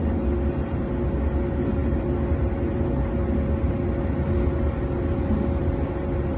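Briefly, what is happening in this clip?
Train running through a tunnel, heard from inside the driver's cab.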